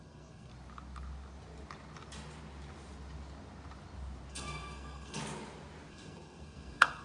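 Umbrella cockatoo climbing in its wire cage: faint scrapes and clinks on the bars, then one sharp metallic ping about seven seconds in.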